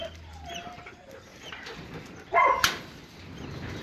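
Hunting hounds in kennel pens whining faintly, with one short, loud bark about two and a half seconds in.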